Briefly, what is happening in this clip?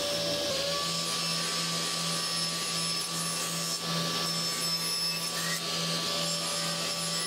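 Sliding table saw starting up.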